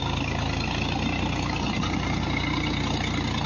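Farm tractor's diesel engine running steadily under load as it pulls a rotary tiller through wet, muddy soil.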